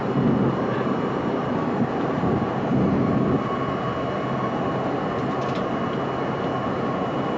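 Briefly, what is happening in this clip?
R32 subway car running through a tunnel: a high howl that slowly falls in pitch as the train slows, over steady wheel-on-rail rumble.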